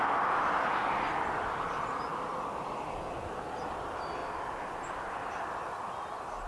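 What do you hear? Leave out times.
A Lexus LS430 V8 sedan driving away down the road, its tyre and engine noise fading steadily into the distance.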